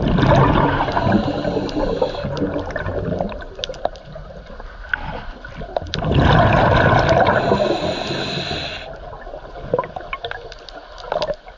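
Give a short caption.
Scuba diver's regulator heard underwater.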